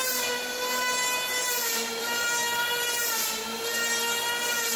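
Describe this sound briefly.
Handheld electric power planer running with a steady high whine, its pitch sagging a little as the blades bite into a Korean red pine slab.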